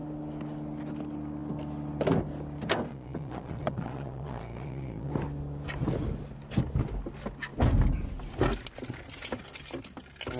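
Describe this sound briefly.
A car's engine humming steadily.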